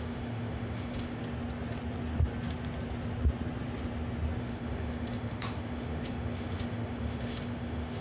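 Small scissors snipping paper with faint, scattered clicks. Two short low thumps come about two and a half and three and a half seconds in, and a sharper click about five and a half seconds in, over a faint steady hum.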